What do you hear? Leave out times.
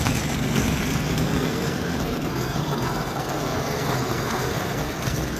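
Bing 0-gauge live-steam toy locomotive with an oscillating cylinder running along tinplate track with its coaches.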